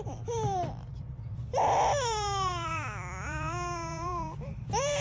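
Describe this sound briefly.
A baby vocalising happily in high-pitched squeals and coos: a few short calls.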